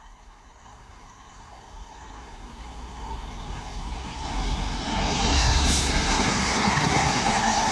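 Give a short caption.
A Class 66 diesel freight locomotive and its long train of open box wagons approaching and passing on the main line.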